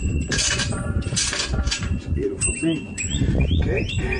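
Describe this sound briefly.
Sharp metal clicks and clinks of a bolt, washer and nylon nut being fitted by hand to a steel bracket on a concrete mixer frame.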